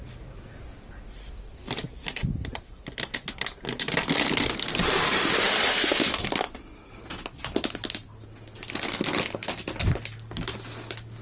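Plastic wrapping and foam packing being handled: crinkling and rustling with many small clicks, in irregular bursts. The longest and loudest burst is in the middle and lasts about three seconds.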